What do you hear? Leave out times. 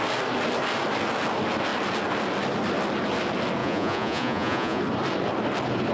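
Rolls-Royce Pegasus vectored-thrust turbofan of an AV-8B Harrier II Plus running at display power: loud, steady jet noise, with some crackle in the later part.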